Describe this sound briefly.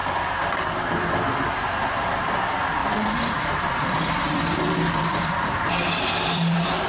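Wood lathe turning a wooden spindle while a hand-held chisel cuts into it: a steady scraping hiss of the blade shaving the spinning wood, which grows louder in several cutting passes.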